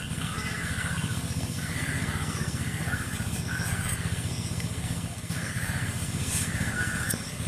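Crows cawing faintly and repeatedly, many short calls over a few seconds, above a steady low hum.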